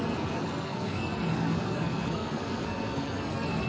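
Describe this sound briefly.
Steady machinery noise with a faint steady whine: a hydraulic power unit running and driving the A-frame's hydraulic cylinders as the frame slowly tilts.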